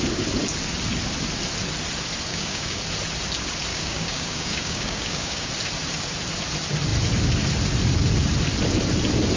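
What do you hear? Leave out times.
Steady rain with rolling thunder.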